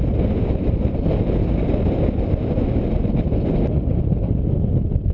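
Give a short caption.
Strong wind blasting across the camera microphone: a loud, steady, low rush of noise with no break.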